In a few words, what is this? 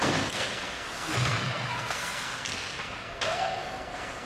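rink boards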